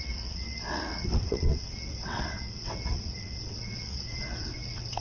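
Crickets and other night insects chirring steadily, with a couple of soft thumps about one and a half seconds in.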